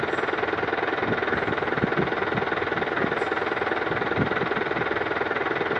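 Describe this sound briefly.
An engine running steadily.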